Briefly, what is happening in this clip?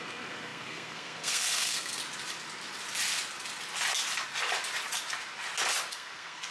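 Handling noises of a small metal battery cell on a plastic wire spool being turned and shifted about on a tabletop.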